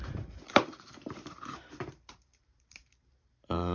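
A hand rummaging through a soft-sided fabric tool tote: rustling of fabric and tools shifting against each other, with one sharp click just under a second in, then a few faint ticks. Near the end a person gives a short hummed "uhh".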